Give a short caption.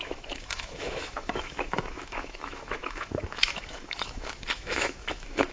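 Close-miked eating of pan-fried dumplings: repeated bites and chewing, heard as many short, irregular crackly clicks.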